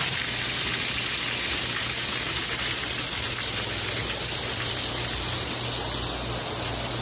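Small waterfall spilling in thin streams onto rocks and a shallow pool, a steady rain-like spatter and hiss that eases off slightly toward the end.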